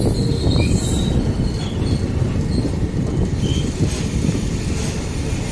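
Indian Railways passenger coach rolling along the track, heard from the carriage doorway: a steady low rumble of wheels on rail, with brief high wheel squeals every second or so.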